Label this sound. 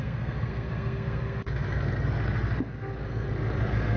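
engine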